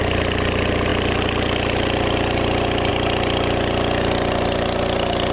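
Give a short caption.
Onan MDJE two-cylinder diesel generator set running steadily at governed speed.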